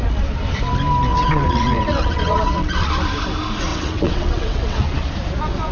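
Outdoor ambience: wind rumbling on the microphone under people talking. A steady high tone starts about half a second in and lasts about two seconds.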